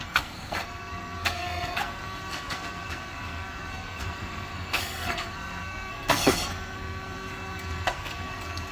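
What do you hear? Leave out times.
SYP4506 rice cake popping machine running through its cycle.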